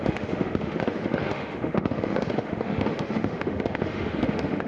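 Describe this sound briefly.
Many fireworks going off at once across a town, an unbroken barrage of overlapping bangs and crackles with no pause and no single shot standing out.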